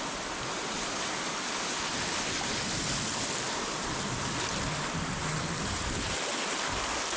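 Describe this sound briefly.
Rushing river water around a kayak.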